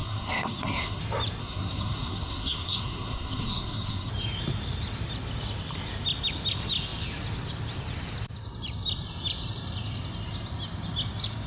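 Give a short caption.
Small birds chirping over a steady low hum, with a few sharp clicks.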